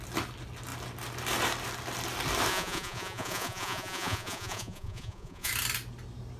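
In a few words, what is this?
plastic mailer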